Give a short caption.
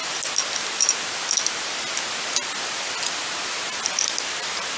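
Scattered light plastic clicks and taps, a dozen or so at uneven intervals, as Lego bricks are handled and pressed into place, over a faint steady hiss.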